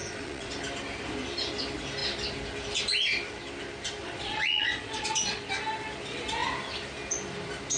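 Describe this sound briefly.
Frillback budgerigars chirping, with scattered short, sharp calls over a faint steady hum.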